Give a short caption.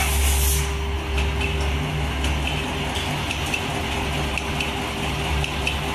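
CNC bamboo toothbrush making machine running.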